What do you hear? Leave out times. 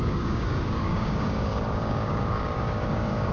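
Honda XR250 Tornado's single-cylinder four-stroke engine, ridden hard at track pace: its pitch climbs under acceleration and drops off again several times as the rider shifts and brakes for corners.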